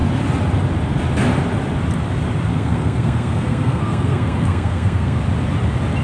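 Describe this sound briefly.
Steady background road traffic noise with a low rumble, and a few faint clicks.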